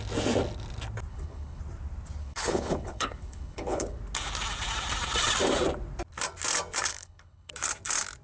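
Handling noises of a car repair: scattered scrapes and clicks of a part being fitted by hand, then a string of short, sharp clicks and knocks in the last three seconds.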